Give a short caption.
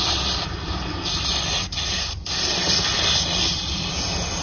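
Aerosol cavity wax hissing out through a thin extension straw into a rusted body cavity, sprayed in a string of bursts with short breaks between them.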